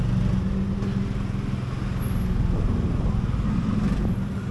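Small motor scooter engine running steadily under the rider at low city speed, a continuous low hum mixed with tyre, wind and street traffic noise.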